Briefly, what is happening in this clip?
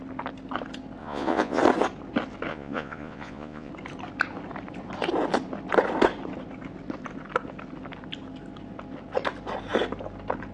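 Close-miked eating of skewered oysters: bites and chewing in irregular bursts.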